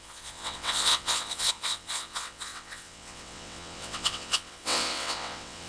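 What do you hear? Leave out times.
Plastic clicking and rattling of an opened LED bulb's housing and circuit board as it is handled and screwed into a lamp socket.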